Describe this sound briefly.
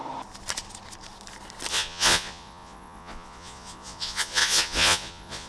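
Microfiber towels being handled on a concrete floor: a string of short rustling, scuffing strokes.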